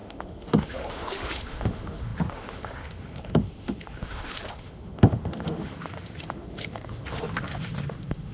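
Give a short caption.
Kayak being paddled.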